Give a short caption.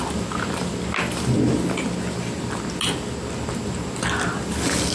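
Close-up chewing and mouth sounds of a person eating a fried chicken coxinha: irregular wet smacks and clicks, a handful louder than the rest.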